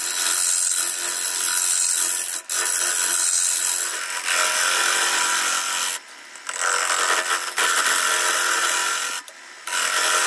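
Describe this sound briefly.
Wood being worked on a lathe: a tool rasps against a spinning live-edge maple bowl blank.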